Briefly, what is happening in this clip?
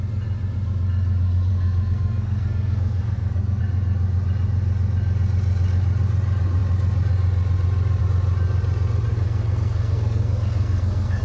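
CSX freight train's diesel-electric locomotive approaching and drawing alongside.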